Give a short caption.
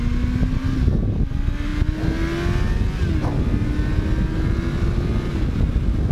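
A 2001 Yamaha FZ1's 1000cc inline-four engine accelerating through the gears.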